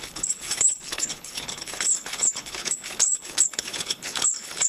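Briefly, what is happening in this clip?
Hand ratchet wrench being cranked quickly on the bolts of a coil-spring compressor fitted to a car strut.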